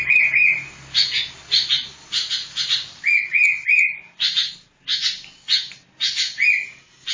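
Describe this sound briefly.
Sooty-headed bulbul calling.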